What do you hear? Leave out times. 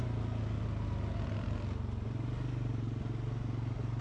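2023 Polaris Sportsman 570's single-cylinder 567cc four-stroke engine pulling the ATV over a dirt track at around 4,600–5,000 rpm. The revs drop and climb again several times as the throttle is eased off and opened.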